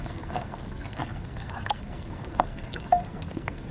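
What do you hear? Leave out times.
A few small clicks over a quiet background.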